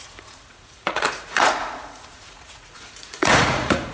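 Sharp knocks and clatters of hard objects being handled and set down: two knocks about a second in, then a louder pair about three and a half seconds in.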